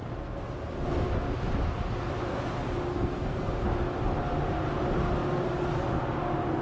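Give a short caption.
Steady machinery hum, with a couple of held tones over an even rushing noise.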